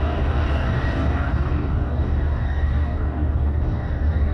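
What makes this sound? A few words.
siren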